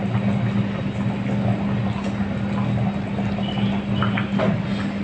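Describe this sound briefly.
Fish curry with coconut milk bubbling at a light boil in a pot on a gas stove, the last simmer before it is taken off the heat. A steady low hum lies underneath, with a few faint clicks.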